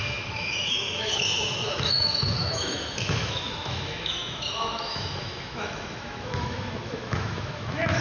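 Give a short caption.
A basketball bouncing as it is dribbled on a hardwood gym floor, with sneakers squeaking in short high-pitched chirps as players run and cut.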